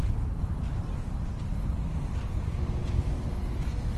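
Wind rumbling on the camera microphone, with faint, irregular footsteps on sand.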